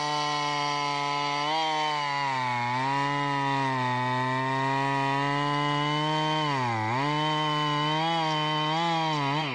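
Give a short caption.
Husqvarna two-stroke chainsaw revving up and cutting through a dry oak log at a steady high pitch.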